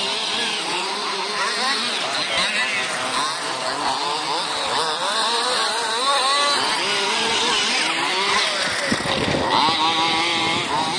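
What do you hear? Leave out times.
Several large-scale RC off-road buggies with small two-stroke petrol engines racing on a dirt track, their engines buzzing and revving up and down over and over as they accelerate and brake through the corners.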